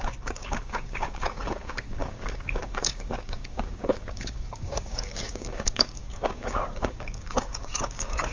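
Close-miked chewing of sliced surf clam dipped in soy sauce: a steady run of wet, crisp mouth clicks and crunches, with a louder bite about five and a half seconds in as a fresh piece goes into the mouth.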